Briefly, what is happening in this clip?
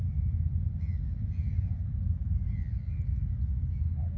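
Wind buffeting the phone's microphone: a steady low rumble, with faint short high chirps now and then.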